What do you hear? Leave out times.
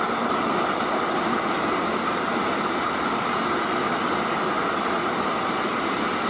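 Freight train of empty container flat wagons rolling past close by, a steady rumble and rattle of steel wheels on the rails.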